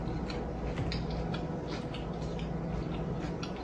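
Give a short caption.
A person chewing a mouthful of carrot hot dog in a bun with coleslaw, faint wet mouth clicks over a steady low room hum.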